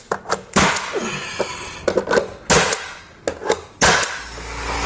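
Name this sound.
nail gun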